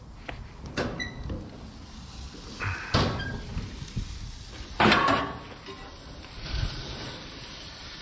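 Stainless steel gas grill's hood being handled and opened: a few metal knocks, the loudest a ringing clunk about four and a half seconds in. After that a cheeseburger patty sizzles over the lit burner while a metal spatula scrapes under it on the grate.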